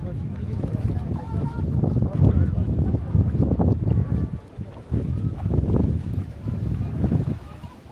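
Gusty wind rumbling on the microphone in uneven swells, with voices of people talking around it.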